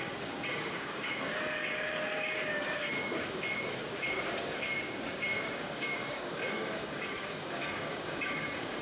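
Model train running on a layout, with a regular clicking about twice a second over a steady background hubbub of voices; a steady tone is held for about two seconds near the start.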